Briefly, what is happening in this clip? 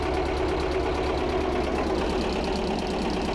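Old two-cylinder diesel engine of a homemade displacement boat, running steadily with an even, rapid beat.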